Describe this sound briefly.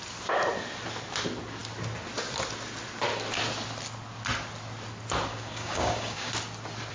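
Knife chopping on a cutting board.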